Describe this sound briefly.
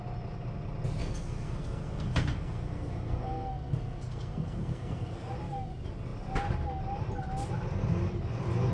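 MAN NL 223 city bus heard from inside the cabin: its diesel engine and Voith automatic gearbox run under way.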